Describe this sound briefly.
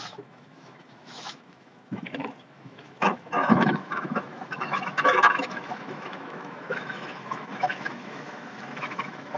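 A pickup with a Western WideOut XL plow pushing snow, heard from inside the cab: irregular clunks and rattles over a rushing, scraping noise.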